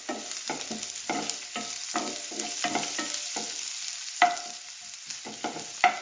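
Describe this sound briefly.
Wooden spatula scraping and stirring sautéing cumin, garlic, ginger, green chilli and carrot in a nonstick frying pan, with oil sizzling underneath.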